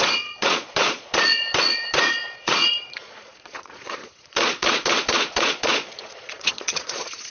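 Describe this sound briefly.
Pistol shots fired in fast strings at steel targets, with the steel plates clanging and ringing as they are hit, some of them on a spinning Texas Star.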